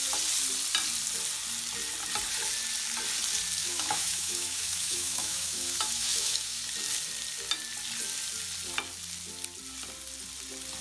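Stuffed ridge gourds and soaked chana dal sizzling in hot oil in a stainless steel pan while being sautéed with a spatula, which now and then taps and scrapes against the pan.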